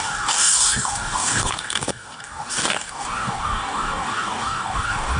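Emergency vehicle siren in a fast yelp, wavering up and down about three times a second. It fades out briefly about two seconds in and then returns. A few short bursts of noise hit the microphone.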